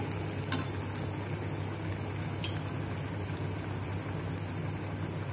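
A shredded-potato tikki frying in hot oil in a steel kadai over a low gas flame: a steady sizzle and bubbling, with a couple of faint clicks.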